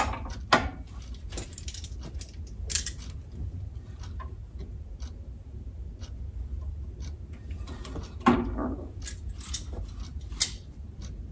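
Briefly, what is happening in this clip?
Small clicks and knocks of handling at the drill press.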